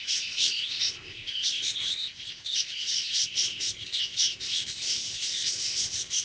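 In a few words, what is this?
budgerigar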